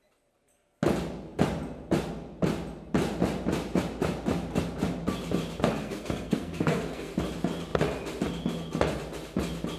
Leuven, Belgique - Gay pride parade
Gay pride parade passes through the city, with drums and whistles.
Leuven, Belgium